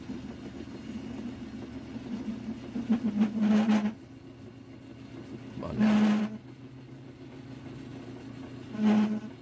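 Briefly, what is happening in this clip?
Small metal lathe running under a turning cut, a steady motor and spindle hum.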